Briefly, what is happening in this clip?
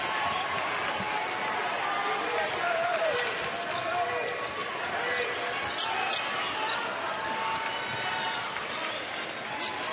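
Basketball dribbled on a hardwood court, its bounces heard as scattered short thuds over the steady murmur and voices of an arena crowd.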